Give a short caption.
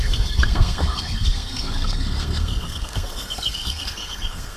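Several birds chirping and singing throughout, many short wavering calls, over a steady low rumble.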